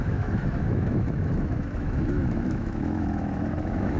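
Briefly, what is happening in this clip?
Enduro motorcycle engine running on a rough dirt trail, its pitch rising and falling with the throttle. Heard close up from the rider's helmet.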